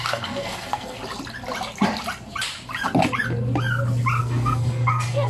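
Pomeranian puppy whimpering and yelping in short high calls while held in bath water, the calls coming thick and fast near the end, with some water splashing midway.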